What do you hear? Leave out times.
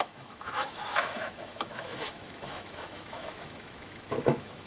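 Cotton fabric rustling and sliding as it is handled and laid under a sewing machine's presser foot.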